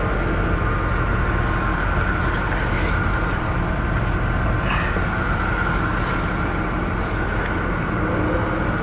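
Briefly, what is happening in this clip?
Steady vehicle engine idle hum with a thin, steady high tone over it, and a few light clicks scattered through.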